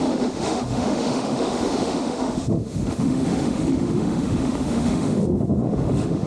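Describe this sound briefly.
Snowboard sliding over groomed snow, a continuous scraping rush that eases off briefly several times as the board changes edges, mixed with wind noise on the microphone.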